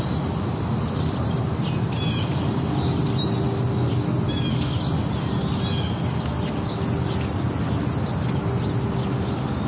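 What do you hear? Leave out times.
Outdoor ambience: wind rumbling on the microphone under a steady high hiss, with many short bird chirps scattered throughout.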